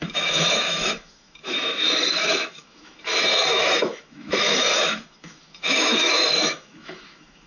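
Five rasping, rubbing strokes, each about a second long, at an even pace with short gaps between them.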